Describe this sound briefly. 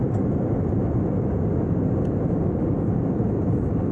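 Steady jet airliner cabin noise in cruise flight, a low, even rumble and rush of engines and airflow.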